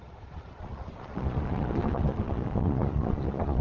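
Wind gusting over the microphone, a low, uneven rumble that grows stronger about one and a half seconds in.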